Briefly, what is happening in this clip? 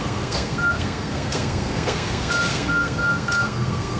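Mobile phone keypad beeping as keys are pressed.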